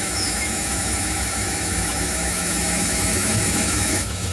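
Steady steam hiss over a low hum from an O gauge model steam tank locomotive running slowly; the hiss cuts off sharply about four seconds in.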